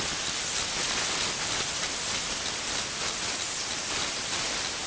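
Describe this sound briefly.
Random orbital sander running steadily on an epoxy-and-wood table top, a faint, even, hissy whir.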